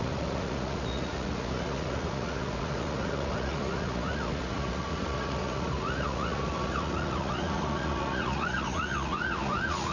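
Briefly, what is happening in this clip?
Inside a NovaBus RTS-06 city bus, its Detroit Diesel Series 50 engine and Allison V-731 automatic transmission drone steadily as it drives.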